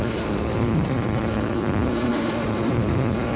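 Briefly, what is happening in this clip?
MIG welding arc crackling and hissing steadily as a fillet bead is run along a T-joint in 3/16-inch steel plate.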